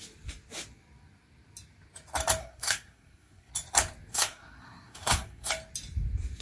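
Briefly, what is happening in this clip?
Hunter Passport ceiling fan's pull-chain switch clicking over and over as the beaded metal chain is pulled and let go, with the chain rattling. The clicks are sharp and come singly and in close pairs through the whole stretch.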